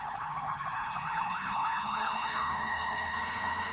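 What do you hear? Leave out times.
Several fire truck sirens sounding at once.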